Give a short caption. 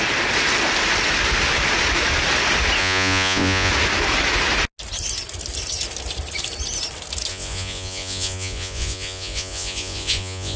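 Outdoor ambience at a tidal salt pond.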